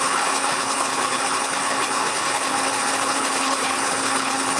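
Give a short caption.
Whisper Mill electric grain mill switched on.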